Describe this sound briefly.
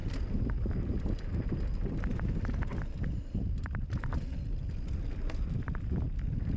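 Wind buffeting the microphone while a mountain bike descends a rough trail, with the bike rattling and knocking over rocks and roots throughout.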